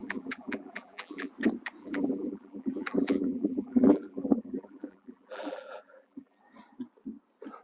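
A young Connemara horse's hooves, with a person's footsteps, crunching on a gravelly sand arena surface as the horse walks and then trots: a quick run of sharp crunches, about five a second, then irregular duller thuds. A brief breathy noise about five and a half seconds in.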